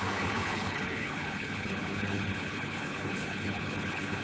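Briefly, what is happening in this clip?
Ultrasonic cleaning tank running with water circulating through it.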